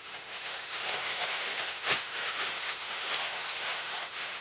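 Clear plastic packaging bag rustling and crinkling as it is handled, with one sharper crackle about one and a half seconds in.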